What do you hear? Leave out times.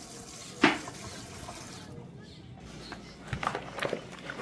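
Cooking pots and utensils clinking and knocking.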